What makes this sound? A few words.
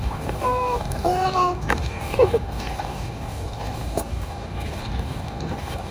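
outdoor ambience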